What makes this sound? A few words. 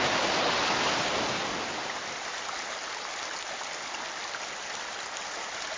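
stream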